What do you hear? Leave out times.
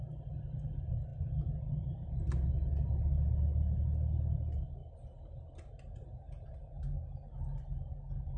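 Inside the cabin of a 1992 Oldsmobile Toronado Trofeo driving slowly, a low rumble of its 3.8-litre V6 and the tyres.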